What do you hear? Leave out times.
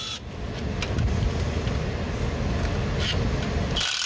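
Tools and metal parts clicking and clinking while cam phasers and timing parts are worked on in an open engine, over a steady low rumble.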